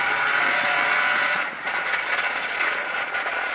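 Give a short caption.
Peugeot 208 Rally4's turbocharged three-cylinder engine heard from inside the cockpit, held at steady high revs flat out in fifth gear.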